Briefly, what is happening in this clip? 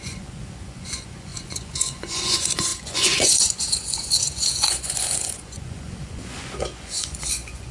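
A plastic cylindrical container handled and turned in the hands.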